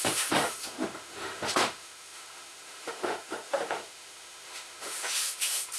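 WD-40 aerosol can spraying in a hiss for about a second, followed by several sharp knocks and clicks of metal gun parts and tools being handled and set down on a bench.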